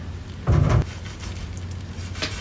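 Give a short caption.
Kitchen knife slicing into butterbur-leaf-wrapped rice balls and knocking on the wooden cutting board.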